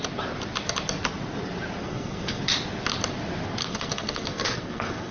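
Typing on a MacBook Pro laptop keyboard: several quick runs of key clicks with short pauses between them.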